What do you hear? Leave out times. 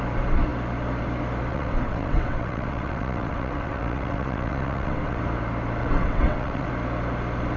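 A car driving, with a steady engine hum and road noise and scattered short low thumps.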